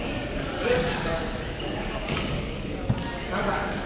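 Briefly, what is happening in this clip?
Badminton being played in a large, echoing sports hall: sharp racket hits on the shuttlecock.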